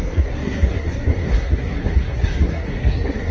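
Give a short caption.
Passenger train coaches rolling past close by: a steady rumble with repeated wheel thumps over the rail joints. A faint, steady high wheel squeal runs underneath, with short sharper squeals now and then.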